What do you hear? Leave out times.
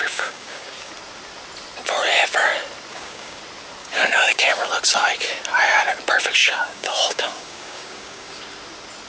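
A man whispering close to the microphone in several short bursts, with quiet gaps between them.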